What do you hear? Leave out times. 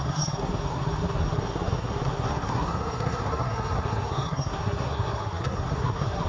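Motorcycle engine running steadily at low speed in slow, heavy traffic, mixed with the engines of the motorcycles, motor tricycles and truck around it.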